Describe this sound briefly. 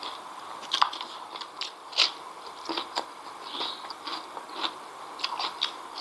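Close-miked chewing and crunching of food eaten by hand.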